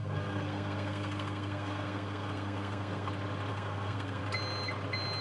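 Whirlpool M434 microwave oven running a short timed heating cycle: a steady hum from its transformer and fan, then a few short high beeps near the end as the timer runs out.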